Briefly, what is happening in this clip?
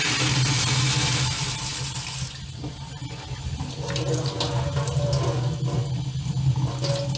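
Tap running hard into a stainless steel sink, the water spraying through a mesh tea-infuser ball of seed held under it for a vigorous rinse.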